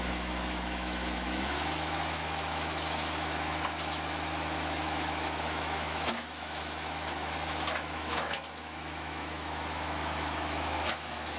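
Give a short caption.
John Deere 2305 compact tractor's 24 hp diesel engine running steadily while the tractor drives and works its front loader.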